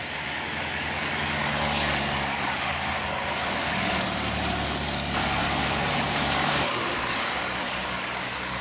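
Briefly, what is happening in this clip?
Classic cars driving past one after another, among them an Alfa Romeo Spider, a Volkswagen Beetle and a Mercedes-Benz 190 SL roadster: engine note and tyre noise swell as each car approaches and passes.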